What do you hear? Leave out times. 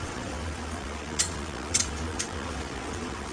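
Light metallic clicks of a hand wrench and bolt being worked while a Harley-Davidson foot peg is test-fitted.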